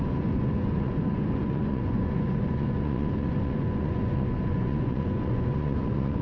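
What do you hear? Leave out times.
Kawasaki ZX-6R's inline-four engine held at high revs at top speed, a steady high-pitched note over heavy wind rush. Late on, the throttle closes and the engine note falls as the bike slows.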